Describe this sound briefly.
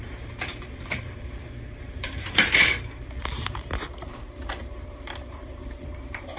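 Plastic LEGO parts of a LEGO vacuum engine clicking, scraping and rattling irregularly, with a few louder scrapes, over a steady low hum.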